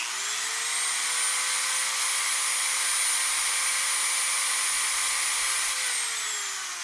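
Electric engraver (Dremel-type power tool) switched on: its motor whine climbs in pitch for about two seconds, runs steady over a buzzing hiss, then drops in pitch from about five and a half seconds in as the tool is switched off and winds down.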